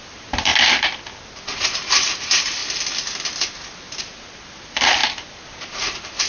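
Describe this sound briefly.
Expanded clay pebbles (LECA) dropped by hand into a glass vase around an orchid's roots, rattling and clinking against the glass and each other in several short bursts with pauses between.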